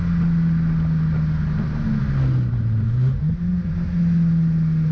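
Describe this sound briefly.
Opel Corsa OPC's turbocharged 1.6-litre four-cylinder, with an aftermarket downpipe on an otherwise stock exhaust, heard from inside the cabin while driving.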